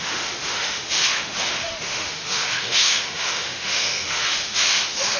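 Steam locomotive working slowly, its exhaust chuffing in rhythmic hissing beats about once a second.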